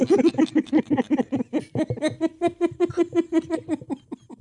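Several men laughing hard together in quick, rhythmic bursts of 'ha-ha', about five a second, tapering off near the end.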